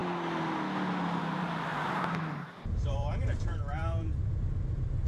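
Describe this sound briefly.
LQ4 V8 in a 1981 Camaro Z28 pulling hard through the gears of its T-56 six-speed.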